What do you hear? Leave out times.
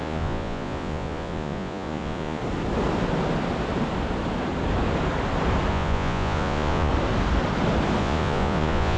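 Ocean surf crashing into a rocky canyon.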